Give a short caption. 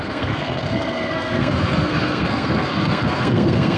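Sur-Ron X electric dirt bike riding on a wet path: a thin motor whine that slowly rises and falls in pitch with speed, over tyre hiss and wind buffeting the microphone, which surges louder several times.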